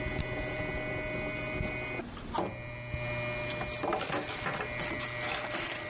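Steady electrical hum with a high whine from the powered-on Emcee 1140 Mark-X Microsep instrument, cut off briefly about two seconds in. A few light clicks come as its test-select buttons are pressed.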